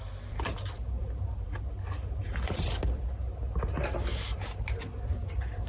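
Plastic food wrapper crinkling and a clear plastic tray clicking as a wrapped egg-yolk pastry is slid out of its packet and its tray handled: scattered sharp crackles, loudest about half a second in and around two and a half seconds in.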